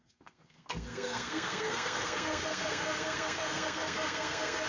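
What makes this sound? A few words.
lathe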